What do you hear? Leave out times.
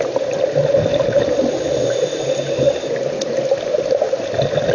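Scuba diver breathing through a regulator underwater.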